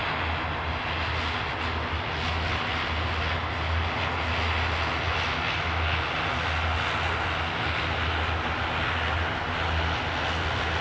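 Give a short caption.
Airbus A380's four jet engines during a landing: a steady jet roar on approach. It grows louder.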